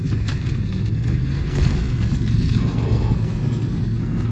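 Snowmobile engine running at a steady speed while riding over the ice, an even drone with no change in pitch.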